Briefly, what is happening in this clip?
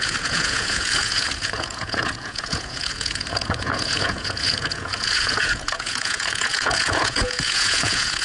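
Ice axe picks and crampons striking and kicking into snow-covered waterfall ice: an irregular string of sharp hits and crunches, over a steady rustling hiss that swells and fades several times.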